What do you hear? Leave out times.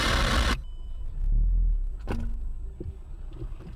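A side-swipe collision between two cars, heard from inside the dashcam car.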